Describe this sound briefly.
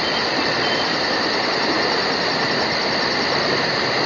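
Forest ambience: a steady, dense chorus of crickets and other insects chirring, with a very fast high-pitched pulsing over an even hiss.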